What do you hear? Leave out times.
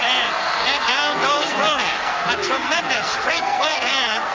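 Boxing arena crowd suddenly erupting into loud shouting and cheering, many voices yelling at once, in reaction to a knockdown.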